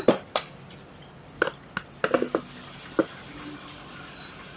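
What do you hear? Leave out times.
Handling noise from hard plastic and metal tools: a series of separate clicks and knocks as items are picked up and set down.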